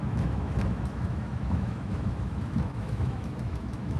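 Car cabin noise while driving: a steady low rumble of engine and road, with a few light clicks.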